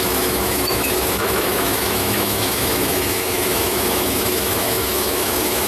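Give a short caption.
Butter melting and sizzling in a frying pan on a gas burner, over a steady background hum.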